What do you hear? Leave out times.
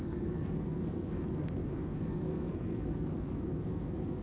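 Steady, loud cabin noise aboard an Airbus A320 in flight: a constant low rumble of engines and airflow past the fuselage.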